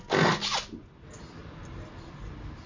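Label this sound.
power drill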